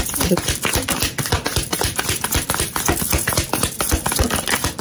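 A deck of oracle cards shuffled by hand, the cards snapping against each other in quick clicks several times a second and stopping abruptly near the end.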